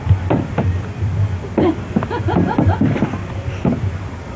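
An irregular run of sharp knocks and taps, one about half a second in and a cluster in the middle, over a steady low hum.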